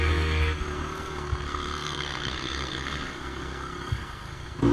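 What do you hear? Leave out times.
Honda ATC three-wheeler single-cylinder four-stroke engines running across sand dunes.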